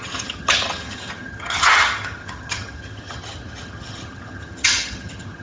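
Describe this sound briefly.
Unpacking and loading a roll of 120 film.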